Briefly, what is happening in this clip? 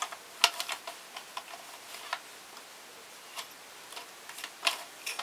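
Light, irregular plastic clicking from a Sentro 22-needle knitting machine as its crank is turned slowly and its needles are worked by hand during cast-on. The clicks come in uneven clusters with short pauses between them.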